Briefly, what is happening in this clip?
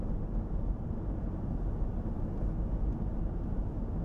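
Steady low rumble of a moving vehicle, heard from inside while travelling at speed, with a faint hum running through it.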